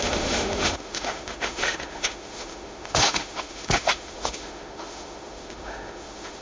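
Two sharp knocks a little under a second apart, with lighter taps around them, like a tool striking something solid. Before them, a steady low hum cuts off suddenly about half a second in.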